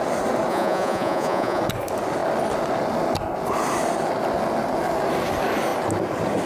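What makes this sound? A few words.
metal clicks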